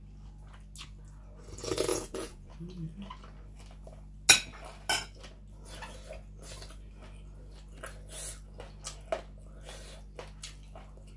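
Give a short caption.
Metal spoon clinking and scraping against a plate of food in scattered sharp clicks.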